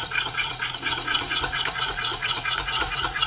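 Wire whisk beating in a stainless steel bowl, its metal wires scraping and clicking against the bowl in a quick, even rhythm, as soy cream is stirred into melted chocolate.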